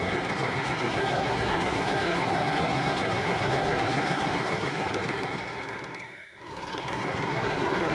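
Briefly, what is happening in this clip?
A small motor running steadily in three long stretches, each starting abruptly, the last winding up again right after a brief stop. In the quieter gap between, birds chirp and there are a couple of sharp clicks.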